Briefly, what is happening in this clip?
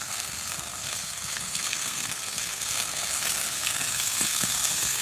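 Food sizzling steadily in a frying pan over a campfire while it is stirred with a utensil.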